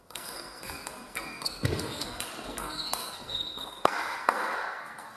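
Table tennis rally in a reverberant sports hall: the celluloid-type ball clicking off bats and the table, with short squeaks of sports shoes on the hall floor and a heavier knock about two seconds in. About four seconds in there is a sharp hit followed by a louder, noisy burst as the rally ends.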